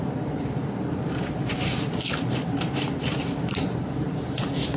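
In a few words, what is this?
scissors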